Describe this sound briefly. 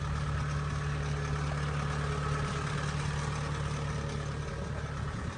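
Diesel engine of a tracked Kubota combine harvester running steadily.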